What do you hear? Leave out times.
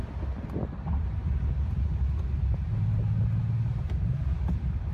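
1981 Porsche 911SC's air-cooled 3.0-litre flat-six engine, heard from inside the cabin while driving on the road. The engine note steps up and down with throttle and gear changes.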